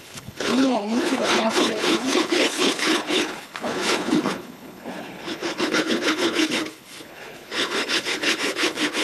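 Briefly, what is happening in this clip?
Hand saw cutting a thin wooden strip in quick, even back-and-forth strokes.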